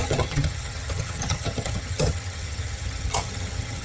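Typing on a computer keyboard: a run of irregular key clicks, the sharpest one about three seconds in.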